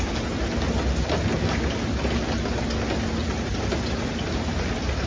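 Rain falling steadily, with scattered drops ticking close by.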